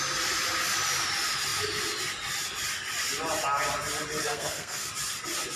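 Sandpaper rubbed by hand over a plastered wall, a dry rasping that settles into quick, even back-and-forth strokes.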